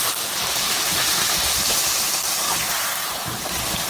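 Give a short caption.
Bhatura dough deep-frying in hot oil in a kadai.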